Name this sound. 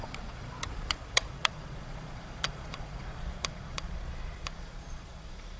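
clicks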